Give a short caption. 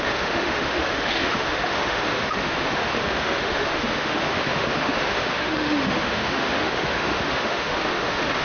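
Steady rushing of a shallow river flowing over stones, with a few faint sharp clicks.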